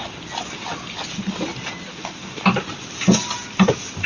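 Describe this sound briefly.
Jawarandu goats eating fresh-cut grass from a trough: irregular chewing, snuffling and rustling of the grass.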